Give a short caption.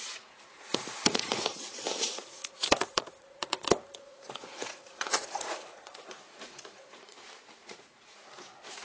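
Trading cards being handled close to the microphone.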